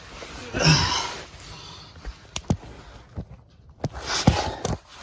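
Handling noise: rustling and a few sharp clicks as hands move a glove and a plastic wiring connector, with a short breathy sound about a second in.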